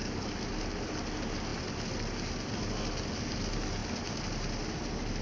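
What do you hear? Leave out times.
Steady, even rushing noise aboard a whale-watching boat at sea, with a faint low hum beneath: the boat's engine mixed with wind and water.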